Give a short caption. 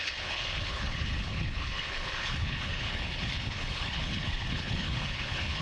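Case Quadtrac 620 tracked tractor's diesel engine running steadily under load while it pulls a cultivator and roller.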